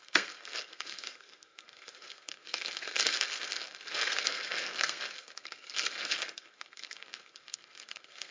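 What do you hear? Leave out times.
Hammering on a log hut's wooden roof poles.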